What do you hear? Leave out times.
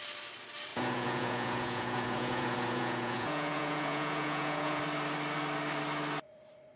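Polishing motor running steadily while a brass bolt and nut are held against its spinning wheels: a steady hum under a loud hiss of abrasion.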